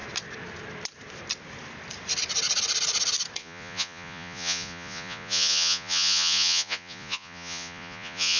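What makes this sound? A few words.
axe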